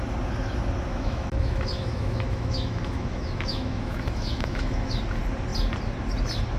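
A small bird chirping repeatedly, short high downward calls about every half second, starting about one and a half seconds in, over a steady low hum.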